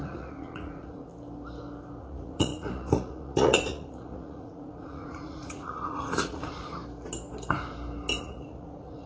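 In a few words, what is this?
cutlery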